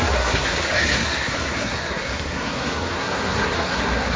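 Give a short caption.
Diesel express coach buses running past at close range and pulling away, a steady low engine drone over street traffic.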